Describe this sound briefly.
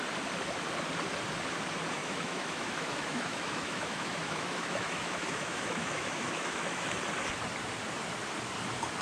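Shallow forest stream running steadily over rocks.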